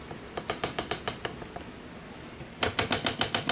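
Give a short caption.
Cardboard subscription box being torn open.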